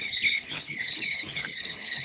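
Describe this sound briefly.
A brooder full of quail chicks peeping nonstop, hundreds of short, high, falling calls overlapping into one continuous chorus.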